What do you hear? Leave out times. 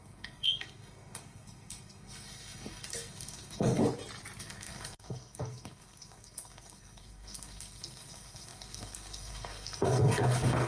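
Stir-frying in a wok on a gas stove: a metal spatula scrapes and clinks against the pan while the food sizzles.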